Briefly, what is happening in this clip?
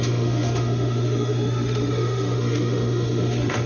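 Electric sewing machine running with a steady low hum, with a few light clicks.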